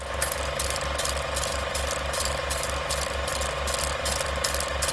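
Steady mechanical ratcheting clatter with an even beat of about four a second.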